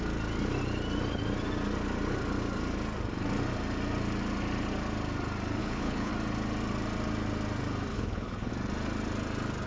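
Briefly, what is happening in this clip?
Engine of a small vehicle running steadily during a ride, with a few faint high rising and falling squeaks over it.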